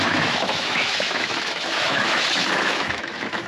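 Ice poured from a plastic basket into a fish box: a continuous clattering rattle of many small ice pieces that tapers off near the end.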